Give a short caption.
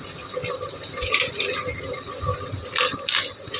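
Scattered light taps and clicks as green chillies are dropped into a clear mixer jar and handled, over a faint steady hiss.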